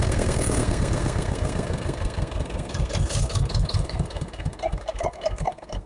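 Ursus C-330M tractor's two-cylinder diesel running as the tractor drives off, its even low beat loudest at first and then fading away as it moves off.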